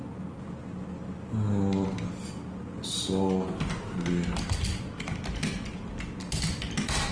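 Typing on a computer keyboard: a run of key clicks in the second half, ending in a sharper, louder click near the end.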